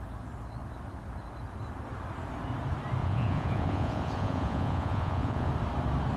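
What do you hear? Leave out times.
Outdoor background noise.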